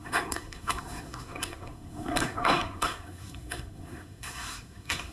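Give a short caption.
Painting supplies handled on a wooden table: a plastic paint palette and brushes set down and moved, giving scattered knocks, clicks and rustles.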